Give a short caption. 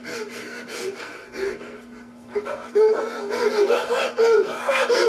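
A man whimpering and gasping in fear.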